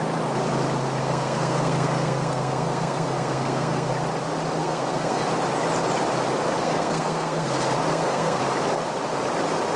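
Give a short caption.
Shallow mountain stream running over stones: a steady rushing babble of water.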